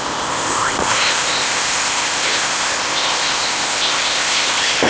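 Steady outdoor background hiss, with a sharp click about a second in and a softer one near the end.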